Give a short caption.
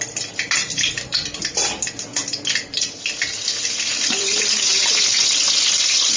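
Salted potato chunks frying in hot mustard oil in a metal kadai.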